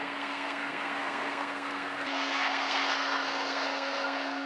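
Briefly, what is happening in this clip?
Boeing 777's twin jet engines at idle as the airliner taxis, a steady rushing whine over a low hum.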